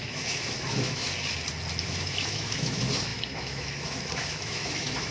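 Tap water running steadily into a stainless steel sink, splashing over a gloved hand that squeezes and rinses an ink-soaked sponge pad.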